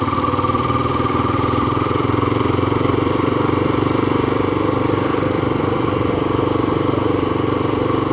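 Yamaha FZ25's single-cylinder engine running at a steady pitch as the motorcycle rides along a street, heard from on the bike.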